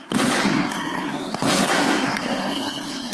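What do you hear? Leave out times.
Consumer aerial fireworks shells bursting in a rapid, irregular string of sharp bangs, each echoing briefly.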